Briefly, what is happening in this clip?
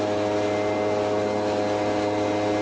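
A steady mechanical hum holding several constant tones, even in level throughout.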